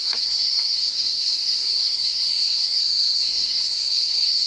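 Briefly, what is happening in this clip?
Chorus of cicadas shrilling steadily and unbroken.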